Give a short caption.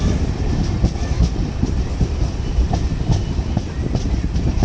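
Passenger train running on the rails, heard from an open coach door, with a steady rumble and wheel clatter as it pulls away.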